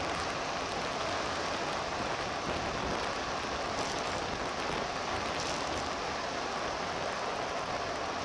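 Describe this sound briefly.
Steady wind and tyre noise on the microphone of a camera bolted low on the front plow frame of a moving 1992 Chevrolet Suburban K1500.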